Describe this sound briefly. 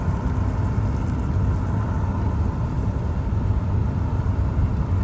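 Car driving in a road tunnel, heard from inside the cabin.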